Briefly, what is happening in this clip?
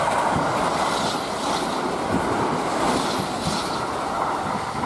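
Kintetsu 23000 series Ise-Shima Liner express train passing through the station at speed without stopping. A loud, steady rush of wheel and running noise.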